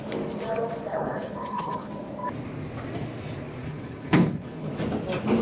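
Indoor room noise with faint background voices, a single steady beep lasting just under a second about one and a half seconds in, and one sharp knock near the end.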